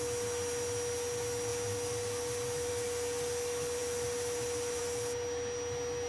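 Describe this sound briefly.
Sandblasting cabinet in use: the air-fed blast gun hisses as grit strips bare metal parts, over a steady whine from the cabinet's dust-extraction vacuum. The blast hiss cuts out briefly several times as the trigger is let off.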